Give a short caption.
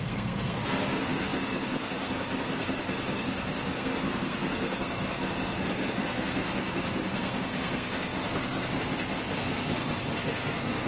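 Sawmill drive machinery running: big belt-driven pulleys and flywheels under the mill floor, giving a loud, steady, rhythmic mechanical clatter.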